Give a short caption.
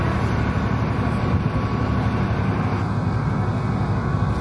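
Ship's engine running steadily: a loud, even mechanical drone with a low hum.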